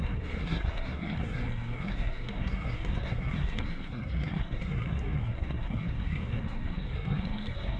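A car driving along a road, heard from inside the cabin: steady engine and tyre rumble.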